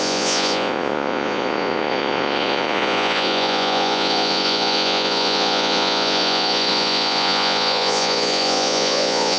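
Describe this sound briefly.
Household vacuum cleaner running steadily, a constant motor hum with a hissing airflow.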